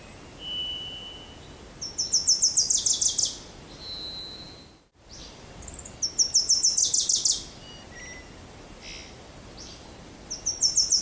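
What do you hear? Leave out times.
A songbird singing the same phrase over and over.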